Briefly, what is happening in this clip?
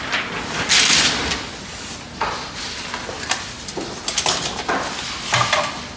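Scraping, tapping and clatter of hand tools worked along the bottom edge of a glass door and its metal track.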